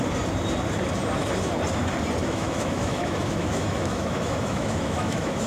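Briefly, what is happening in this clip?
Tobu Railway train running across a steel truss bridge: a steady, continuous rumble of wheels on the bridge, with voices in the background.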